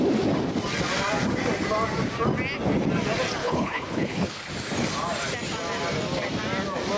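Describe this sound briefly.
Electric 1/10-scale RC stock cars racing on an oval, with a high motor whine that rises and falls as the cars lap, over the chatter of a crowd.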